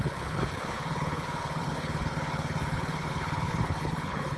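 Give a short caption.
Lumag MD-300R mini dumper's small petrol engine running steadily while the machine drives, its pitch and level shifting a little over time. A few sharp clicks come through.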